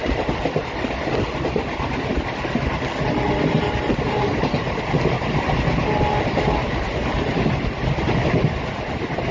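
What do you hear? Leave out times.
Indian Railways ICF passenger coaches running at speed, wheels clattering over the rail joints under a steady rumble.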